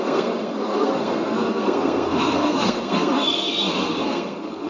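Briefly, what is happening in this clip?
Children playing on plastic ride-on swing cars.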